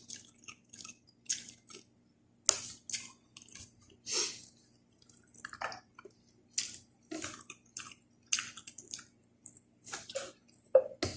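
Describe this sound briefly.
Close-miked eating sounds: wet chewing and lip smacks in short, irregular bursts as food is eaten by hand.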